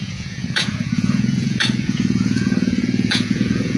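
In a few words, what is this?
clicks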